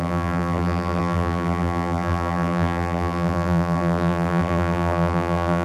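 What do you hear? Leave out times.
A motorboat engine running steadily, growing gradually louder as it comes nearer.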